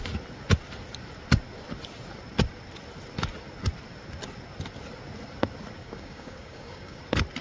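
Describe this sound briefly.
A digging tool strikes into soil while cassava roots are being dug up.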